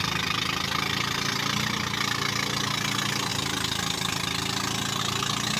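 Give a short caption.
Engine-powered rice thresher running steadily at constant speed.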